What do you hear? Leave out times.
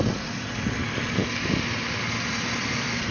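GM 4.8-litre Vortec V8 idling steadily.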